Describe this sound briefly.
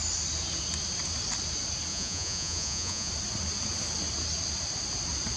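Insects droning steadily, a high buzz held in two close pitches, over a faint low rumble.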